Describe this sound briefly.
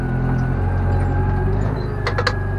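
Tractor engine running, heard from inside the cab, its note swelling and easing as the front loader works a manure heap.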